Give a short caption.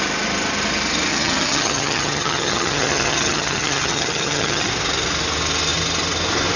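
Several jackhammers pounding the concrete of an elevated parking structure under repair, a loud, dense rattle that never lets up.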